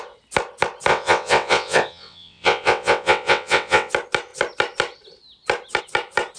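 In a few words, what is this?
knife chopping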